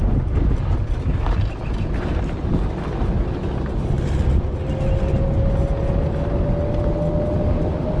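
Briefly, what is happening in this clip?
Wind buffeting the microphone over the steady rumble of a slow-moving vehicle on pavement, with a few brief knocks.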